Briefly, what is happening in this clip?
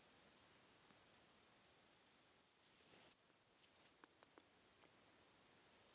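Hazel grouse whistling calls: thin, very high whistled notes, a quieter pair first.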